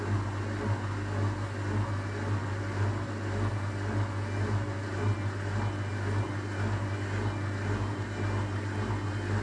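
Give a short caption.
Hotpoint WMA 30 washing machine during its rinse: the drum turning laundry through water.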